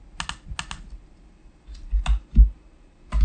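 A few separate computer keyboard key presses, spaced irregularly, with a couple of dull low thumps a little past the middle.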